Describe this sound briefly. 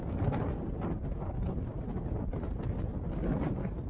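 Open military Jeep driving: its engine runs steadily under wind buffeting the microphone, with frequent short rattles and knocks from the vehicle over the road.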